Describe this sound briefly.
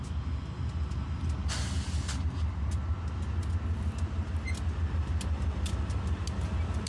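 Diesel freight locomotive's engine rumbling as the train approaches, growing steadily louder.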